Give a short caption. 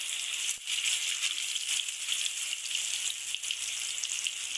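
Spice-marinated fish pieces deep-frying in hot oil in a kadai.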